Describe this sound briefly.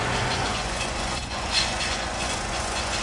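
Heavy truck engine running steadily while moving a lowboy trailer.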